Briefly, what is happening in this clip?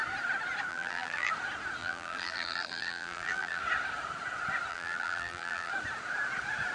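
A breeding chorus of many Ezo brown frogs (Rana pirica): dense, overlapping short calls that never let up, almost bird-like in sound.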